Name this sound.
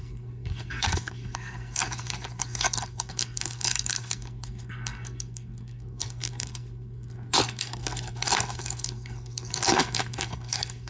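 foil wrapper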